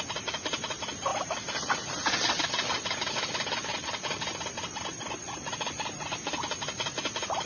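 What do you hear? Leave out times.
White-breasted waterhen calling.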